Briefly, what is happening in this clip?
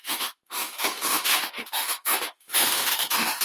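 Latex modelling balloons squeaking and rubbing against each other in irregular bursts as they are twisted and pressed into place on a balloon figure.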